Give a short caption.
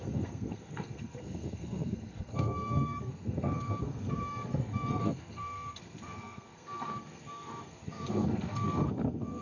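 Linde electric reach truck's warning beeper sounding in a steady run of short beeps while the truck moves.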